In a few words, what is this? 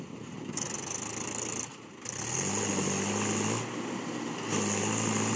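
tractor engine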